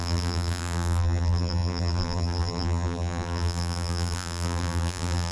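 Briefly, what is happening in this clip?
Crickets chirping at night.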